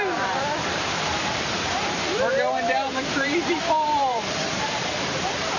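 Log-flume water chute pouring down its channel: a loud, even rush of falling water.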